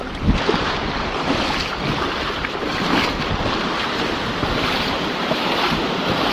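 Wind-driven waves lapping and splashing in the shallows, with wind buffeting the microphone, and a single light knock about half a second in.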